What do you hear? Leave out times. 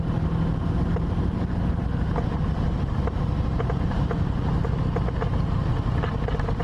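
Motorcycle engine running steadily under way on a dirt road, with a constant low rumble from the onboard camera's position on the bike.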